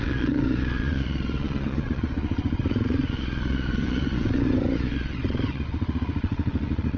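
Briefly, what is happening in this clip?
Honda CRF250 single-cylinder four-stroke trail-bike engine running at low revs while ridden slowly through mud.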